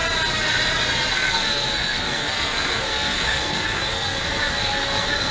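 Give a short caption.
Blade Nano QX micro quadcopter's small motors and propellers whining in flight, the pitch wavering up and down as the motors constantly adjust speed to hold it steady. A steady thin high tone runs underneath.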